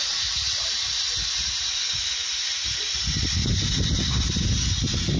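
Steam hissing steadily from a BR Standard Class 9F steam locomotive. About two and a half seconds in, an irregular low rumble joins it.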